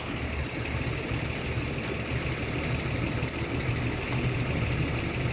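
Flatbed tow truck's engine idling, a steady low hum.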